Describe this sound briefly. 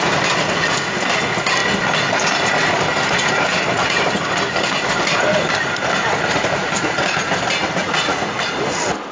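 Railway passenger coaches rolling past close by, their wheels clattering over the rail joints with a stream of sharp clicks.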